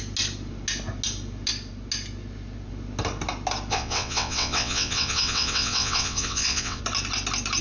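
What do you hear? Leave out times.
Metal fork clinking against a small ceramic bowl while mixing a creamy herb sauce.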